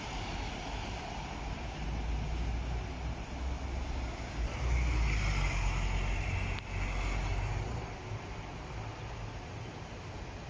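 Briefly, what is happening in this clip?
Road traffic: city buses and cars passing on a multi-lane road, with diesel bus engines and tyre noise.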